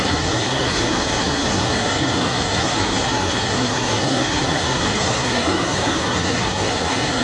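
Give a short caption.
F-16 jet engine at takeoff power with air rushing over the airframe, heard from a camera mounted on the jet through the takeoff roll and liftoff. A steady, loud, dense noise that holds level throughout.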